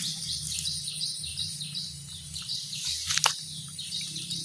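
Small birds chirping in quick repeated notes over a low steady hum, with one sharp tap about three seconds in.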